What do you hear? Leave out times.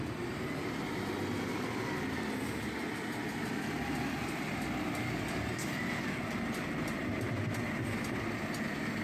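Renault refuse truck's diesel engine running steadily as it pulls up.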